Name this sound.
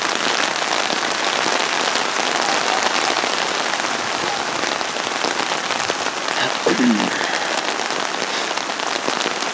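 rain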